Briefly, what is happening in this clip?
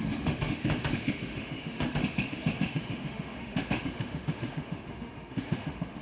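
A Romanian EA-class six-axle electric locomotive (EA 840) hauling its train past.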